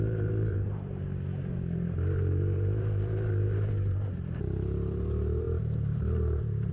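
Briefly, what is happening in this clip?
Pit bike engine heard close up from onboard as it is ridden, the revs climbing and falling again and again with the throttle.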